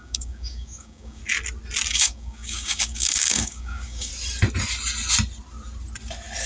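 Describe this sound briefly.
A table knife scraping across dry toast as peanut butter is spread on it, with dips into a jar: a run of short, irregular rasping scrapes, a few of them louder. A faint steady hum runs underneath.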